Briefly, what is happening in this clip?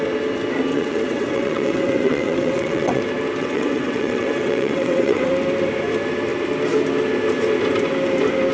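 Rostock delta 3D printer's stepper motors whining steadily as the printhead moves through a print, the pitch wavering gently with the moves.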